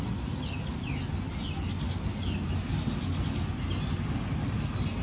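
A series of short, high, falling chirps, mostly in the first half, over a steady low rumble.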